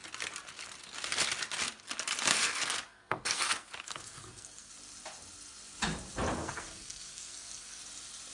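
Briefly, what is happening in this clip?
Food sizzling in a frying pan while being stirred with a utensil.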